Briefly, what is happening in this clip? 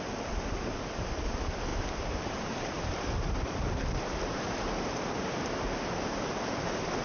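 Whitewater of a river rapid rushing loudly and steadily around a raft.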